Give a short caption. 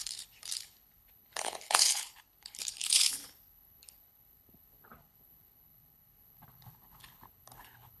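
Small plastic toy containers and a glitter jar handled and opened close to the microphone: irregular clicks, taps and rustles.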